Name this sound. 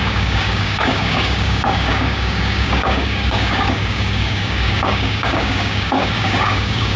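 stirring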